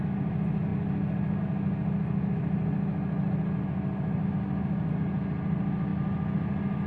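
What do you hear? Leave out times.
Massey Ferguson 7626 tractor's six-cylinder diesel engine running steadily under way, heard from inside the cab.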